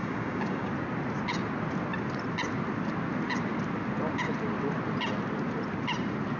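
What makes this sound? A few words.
coot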